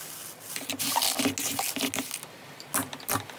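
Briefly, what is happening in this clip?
Hands squeezing and kneading slime, including a bead-filled slime and a soft pink one, making quick runs of sticky clicks and crackles with short pauses between squeezes.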